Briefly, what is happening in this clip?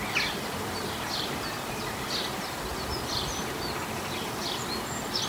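Small birds chirping and calling over a faint steady outdoor background.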